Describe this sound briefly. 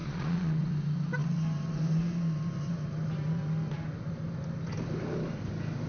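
Yamaha NMax scooter's single-cylinder engine running steadily while riding through traffic, heard from the rider's seat, with passing car traffic around it.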